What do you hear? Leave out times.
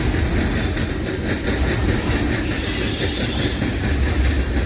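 CN freight train's tank cars and boxcars rolling past close by: a loud, steady rumble and clatter of steel wheels on the rails.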